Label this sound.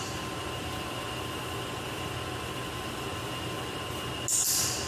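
clicker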